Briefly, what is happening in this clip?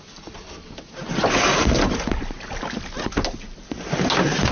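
Paddle strokes pulling a small boat through water.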